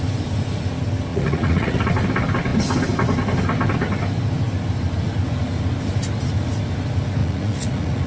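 Steady low rumble of a road vehicle in motion, heard from inside, with a short stretch of faint rattling about one and a half seconds in.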